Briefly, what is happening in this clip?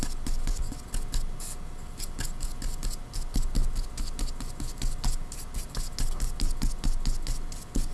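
Flat paintbrush dabbing and scraping acrylic paint onto paper in short strokes: a dry, uneven scratching made of many small taps and scrapes.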